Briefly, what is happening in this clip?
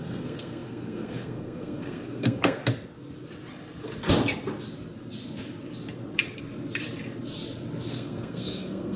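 Kitchen handling sounds: several sharp knocks and clatters of dishes and utensils on a counter.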